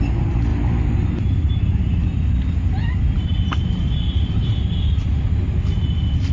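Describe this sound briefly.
A steady low rumble of outdoor ambience.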